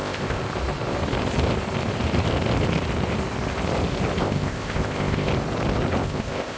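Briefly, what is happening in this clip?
Tugboat under way: the wake churning and rushing along the hull, with the boat's engine running steadily underneath and wind buffeting the microphone.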